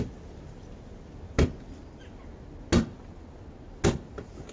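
Four sharp knocks, a little over a second apart, with a few fainter clicks near the end.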